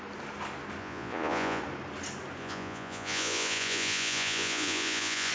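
Water running from a bathroom sink tap: it comes on suddenly about one and a half seconds in, then turns into a much louder, even hiss from about three and a half seconds in until it drops away at the end.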